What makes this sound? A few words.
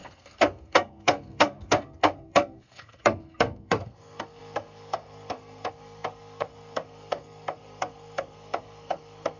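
ratchet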